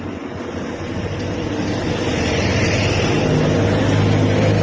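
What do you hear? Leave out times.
Street traffic with a bus's engine droning as it passes close by, growing steadily louder.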